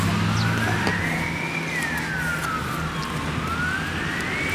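An emergency-vehicle siren wailing, its pitch slowly rising and falling in a cycle of about three and a half seconds. A low hum fades out about two seconds in.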